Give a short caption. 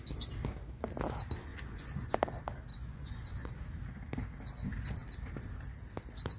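Mongolian gerbils squeaking.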